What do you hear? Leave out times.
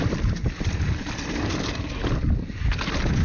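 Wind buffeting the microphone while a 2017 Ragley Blue Pig steel hardtail mountain bike is ridden over a dirt trail. The tyres rumble over the ground and the bike clatters over bumps and roots.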